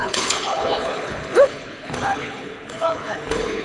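Badminton footwork and racket play on a wooden gym court: scattered taps and thuds, with a short rising squeak about one and a half seconds in. Faint voices sit behind.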